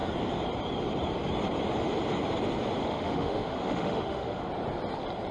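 Ocean surf washing and foaming over a rock ledge, a steady rush of water.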